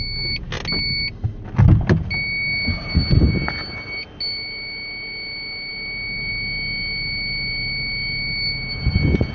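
A license-plate parking sensor's dashboard display buzzer beeping at a high pitch: two short beeps near the start, then a continuous tone from about two and a half seconds in, broken once briefly, that runs until near the end. A continuous tone is the warning that an obstacle is very close behind the car. A few dull thumps sound around one and a half seconds in and near the end.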